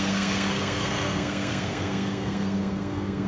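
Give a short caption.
A steady low mechanical hum.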